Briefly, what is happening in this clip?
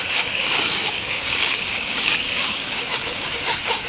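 Hand-held electric angle grinders with carving and sanding discs running against wood: a steady motor whine with a grinding rasp.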